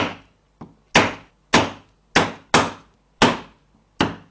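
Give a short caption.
Mallet striking a Lekoza multi-prong stitching chisel through leather into a board, punching the hand-stitching holes.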